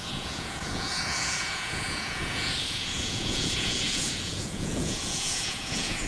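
Electric ducted fan of a Freewing Avanti EDF sport jet whining, throttled back as the jet comes in to land, with wind rumbling on the microphone.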